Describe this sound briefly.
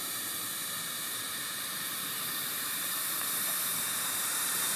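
Steam hissing from a 3½-inch gauge live-steam model locomotive.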